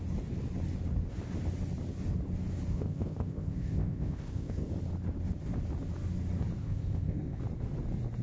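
RIB boat's engine running at a steady drone under way, with heavy wind buffeting the microphone and water rushing past the hull.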